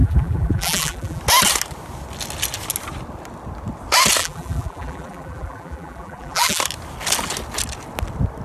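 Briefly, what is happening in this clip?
Airsoft gun firing on full auto.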